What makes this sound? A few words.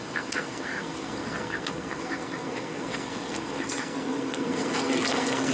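duck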